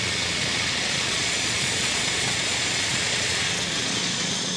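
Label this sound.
ambient noise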